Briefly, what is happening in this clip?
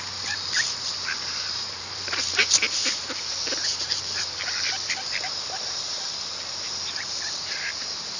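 A flock of mallard ducks feeding.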